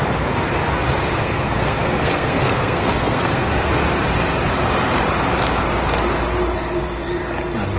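Steady city traffic ambience: a low rumble with hiss from passing road traffic, with a faint steady tone near the end.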